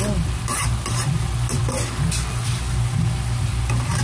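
Spatula stirring and scraping chopped bamboo shoots in a frying pan, with several sharp knocks of the spatula against the pan in the first two seconds, over a steady low hum.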